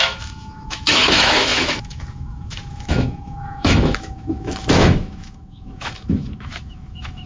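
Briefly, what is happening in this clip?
Scattered knocks, clanks and thuds as a dirt bike is pushed up a metal loading ramp into a van and the gear and rear doors are handled.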